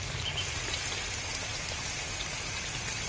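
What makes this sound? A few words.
garden hose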